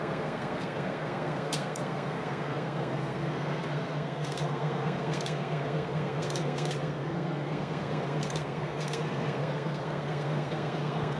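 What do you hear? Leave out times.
Diesel road-switcher locomotive's engine running with a steady low drone as it moves slowly down the track, with scattered sharp clicks and knocks.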